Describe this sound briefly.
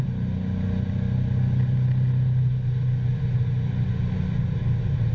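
2003 Nissan 350Z's 3.5-litre V6 engine running hard at racing speed, heard from inside the cabin. The engine note rises and falls several times.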